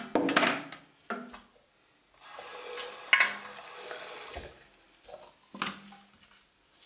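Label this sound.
water tap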